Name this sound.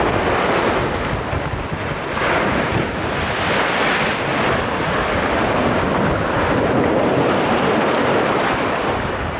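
ocean waves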